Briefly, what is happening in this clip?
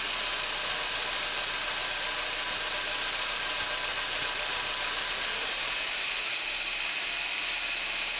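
Volkswagen Passat B5's AEB 1.8-litre turbocharged four-cylinder engine idling steadily with a misfire, which the owner is fairly sure is in cylinder two even with freshly cleaned new spark plugs.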